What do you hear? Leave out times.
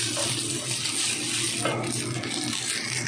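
Snow peas and carrot slices sizzling steadily in a hot wok, stirred and tossed with a metal spatula that scrapes and clinks against the pan.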